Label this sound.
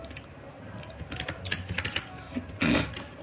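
computer keyboard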